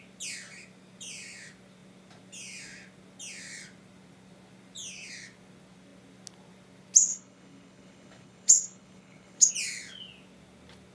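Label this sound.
saltator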